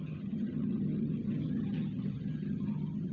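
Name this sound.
engine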